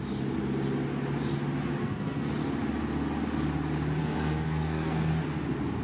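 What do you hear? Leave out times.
Steady low hum of a running vehicle engine, over outdoor background noise.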